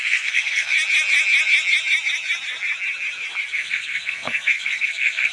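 A steady, high-pitched trilling chorus of calling animals, pulsing rapidly, starting abruptly just after a brief cut to silence. A single short low knock about four seconds in.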